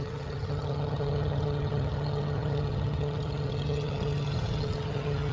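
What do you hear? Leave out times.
Vintage tractor engine running steadily while the tractor drives down the road, heard close to the exhaust stack.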